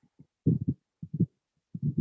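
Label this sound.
stylus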